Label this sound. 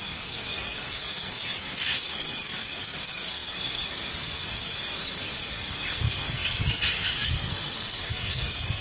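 insects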